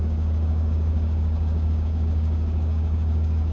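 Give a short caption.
Robinson R44 helicopter's piston engine and rotor running steadily at ground idle, a loud, even, low drone heard inside the cabin.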